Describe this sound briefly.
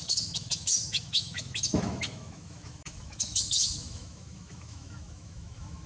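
Baby pig-tailed macaque crying in a fast run of short, high-pitched squeals.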